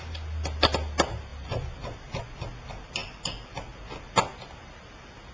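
Irregular sharp clicks and taps of a small screwdriver and hard plastic laptop parts being worked at the hinge, about a dozen, the loudest near the start and about four seconds in.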